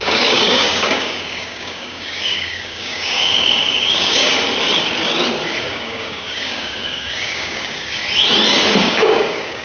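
Radio-controlled monster trucks launching from the start and racing on a concrete floor: a high motor whine that rises and falls over tyre noise, starting suddenly just after the start of the sound, with another loud surge near the end.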